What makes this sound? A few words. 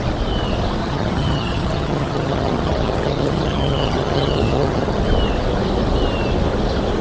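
bird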